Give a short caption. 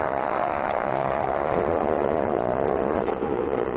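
Loud, steady rushing rumble of ice hockey play picked up by a camera fixed on the goal net, with a few faint clicks.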